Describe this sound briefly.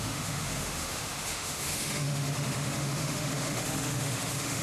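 A 1967 Camaro's 502 cubic-inch GM Performance Parts big-block V8 idling, revved briefly several times.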